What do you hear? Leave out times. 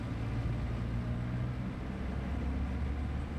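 Vehicle driving along a road, recorded from outside: a steady low rumble of engine, tyre and wind noise.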